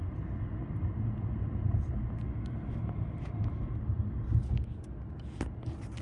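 Steady low rumble of a car driving along a road, heard from inside the car, with a few faint clicks near the end.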